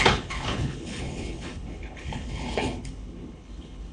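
A few light clicks and knocks from a bird feeder being handled as its roof is put back on. The loudest comes just after the start, and fainter ones follow.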